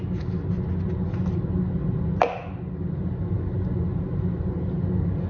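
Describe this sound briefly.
A plastic cup knocking on a granite countertop as it cuts rounds from rolled dough.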